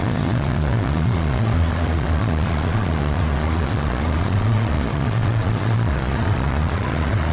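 Steady background din of a large indoor exhibition hall: a low hum and a wash of noise with no distinct events.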